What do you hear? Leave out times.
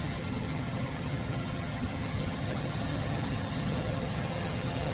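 Cog railway locomotive running slowly with its coach: a steady low engine hum.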